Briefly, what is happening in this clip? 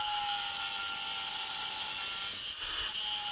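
Angle grinder with a cutting disc running and cutting through a stone coping slab: a loud, steady high whine whose pitch sags as the disc bites into the stone.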